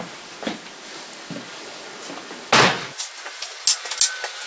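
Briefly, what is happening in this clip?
Ski bindings and boots being worked on at a workbench: irregular sharp clicks and knocks of plastic and metal parts being handled and snapped into place, with a few louder knocks scattered through.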